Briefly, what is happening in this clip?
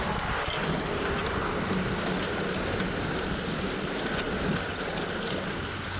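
Bicycle riding noise: a steady rolling rumble with a low hum, broken by a few sharp clicks or rattles from the bike.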